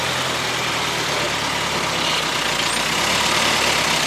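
Diesel engine of a Hydra mobile crane running steadily while it lifts slung logs.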